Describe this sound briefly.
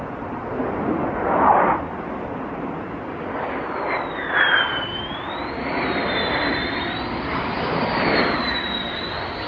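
The two F100 turbofan engines of a USAF F-15E Strike Eagle, heard as it banks round and comes in to land with its gear down.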